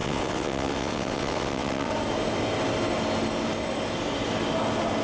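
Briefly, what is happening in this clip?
JYT 550 butyl tape extruding line running: a loud, steady machine noise from its drives and rollers.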